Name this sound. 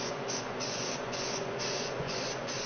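spray can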